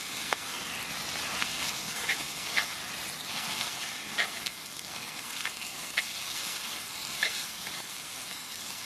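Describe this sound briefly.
Pork belly sizzling on a hot griddle, fat spitting in small pops now and then.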